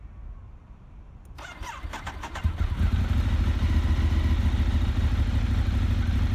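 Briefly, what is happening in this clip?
A few clicks.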